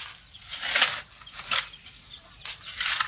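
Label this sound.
shovel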